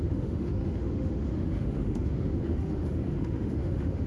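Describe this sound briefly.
Steady low rumble inside the cabin of an Airbus A320-232 in flight: engine and airflow noise heard from a window seat, even in level throughout.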